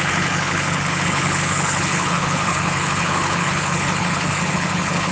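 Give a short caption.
Diesel engine of a JCB backhoe loader running steadily, heard from inside its cab as a constant low hum.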